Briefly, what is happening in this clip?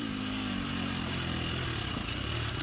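Dirt bike engine running hard and revving up and down over and over as it is ridden along a trail, heard close from the bike itself.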